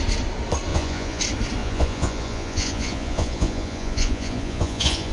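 Modern CAF-built tram passing with a low rumble, overlaid by irregular light scratching and clicking noises.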